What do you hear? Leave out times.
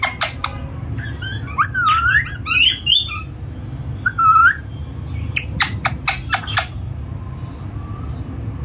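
Indian ringneck parakeet calling: a quick run of about nine short, sharp calls.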